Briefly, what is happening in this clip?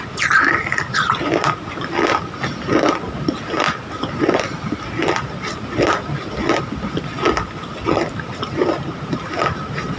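Close-miked chewing of brittle baked clay (broken white slate pencils and roasted multani mitti).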